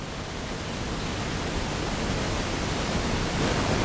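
Steady hiss of background noise across all pitches, growing gradually louder, with no distinct events.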